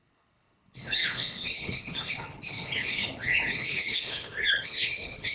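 Cockatiels chattering in quick, harsh chirps and squawks, many short falling calls one after another. They begin after about a second of silence.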